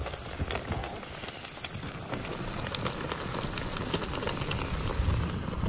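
Tomato stew bubbling in an open clay pot over wood embers: a dense patter of small pops and ticks, with a low thump near the end.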